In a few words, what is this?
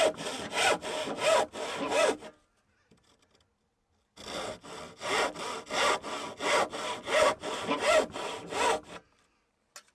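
hand saw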